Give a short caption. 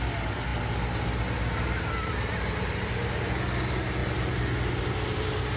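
Tractor diesel engines running in the mud, a loud, steady low drone.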